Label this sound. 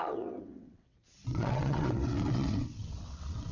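big cat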